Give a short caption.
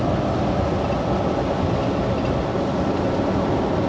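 Steady in-cab drone of a Volvo semi-truck driving on a wet highway: engine running with tyre noise off the wet road, even and unbroken.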